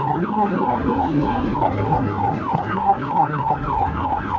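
Police siren in yelp mode: a fast repeating sweep that falls in pitch and jumps back up, about three times a second. It sounds over the patrol car's engine and road noise.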